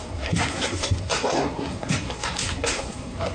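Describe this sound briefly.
Eating sounds: wet chewing and lip smacks, with fingers squishing rice and chicken curry on a plate, as many short irregular clicks.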